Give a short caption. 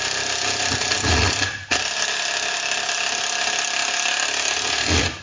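Cordless drill-driver boring into a wooden block, its motor running in several bursts with short stops.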